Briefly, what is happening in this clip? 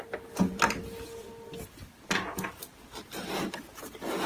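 Fabric layered with foam stabilizer rubbing and sliding in a few short swishes as the work is handled at the sewing machine.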